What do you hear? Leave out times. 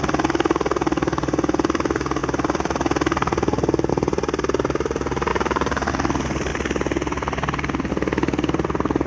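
Police helicopter running close by: a steady rotor beat under a constant engine drone, unchanged throughout.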